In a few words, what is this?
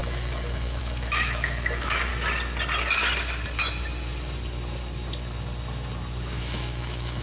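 hum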